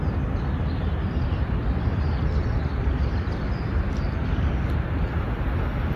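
Outdoor background: a steady low rumble with faint birdsong chirping above it.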